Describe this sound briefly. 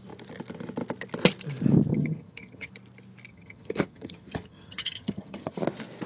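Hands opening a cardboard shipping box: irregular scratches, clicks and knocks on the cardboard as the packing tape is picked at and torn.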